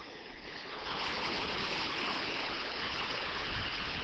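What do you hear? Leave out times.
Ocean surf: waves breaking and washing up the shore in a loud, continuous rush that swells and eases wave by wave.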